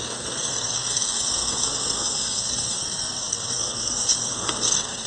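Admiral PK1369 vacuum-tube black-and-white television running, giving off a steady electrical hum with a high hiss over it, and a couple of faint clicks near the end.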